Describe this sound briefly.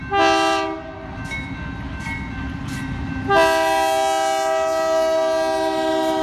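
Nathan K3HA three-chime air horn on BNSF GE C44-9W locomotive 4750 sounding for a grade crossing: a long blast, a short, a long, a short.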